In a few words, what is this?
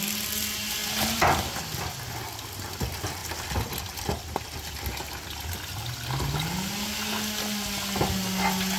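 running water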